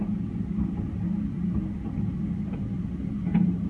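Distant fireworks bursting: a few faint pops, the clearest about three and a half seconds in, over a steady low rumble.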